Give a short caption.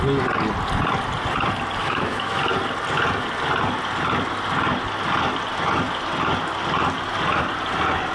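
Universal milling machine running while it mills helical gear teeth on a long steel shaft.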